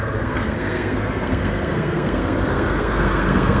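A car driving along the street close by, its engine and tyre noise a steady hum that grows gradually louder as it approaches.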